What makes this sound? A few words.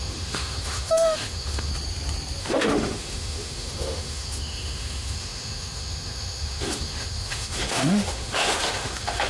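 insects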